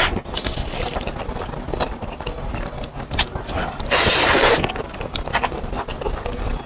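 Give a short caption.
Close-miked mukbang eating of black bean sauce noodles.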